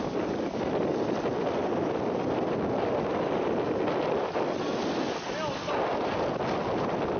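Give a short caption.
Steady wind noise on the microphone over small waves washing in at the water's edge, with the engines of jet skis towing inflatable rides offshore.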